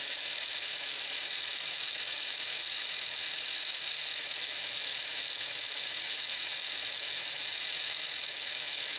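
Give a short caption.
Small electric motor spinning a 3D-printed plastic gearbox and rear driveshafts: a steady high whir with gear chatter.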